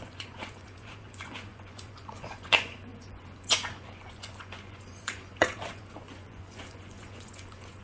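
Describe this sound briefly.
Close-up eating sounds of rice and curry eaten by hand: wet chewing, lip smacks and sharp mouth clicks, a few of them loud.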